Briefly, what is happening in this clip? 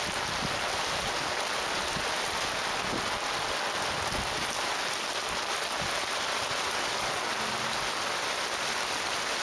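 Heavy rain falling on pavement and foliage, a steady even hiss.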